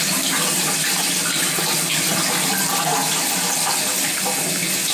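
Angora cat eating wet food from a bowl close to the microphone: steady wet chewing with many small clicks.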